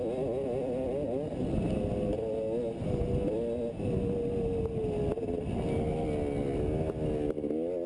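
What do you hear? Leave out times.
GasGas 300 EC two-stroke enduro engine heard on board, close to the rider, under constantly changing throttle.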